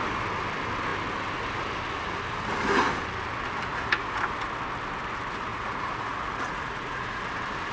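A steady background hiss, with short knocks and clicks of a plastic electrical enclosure being handled, picked up and turned over, about two and a half to four seconds in.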